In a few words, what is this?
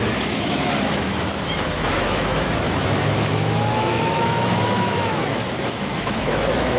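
tractor engine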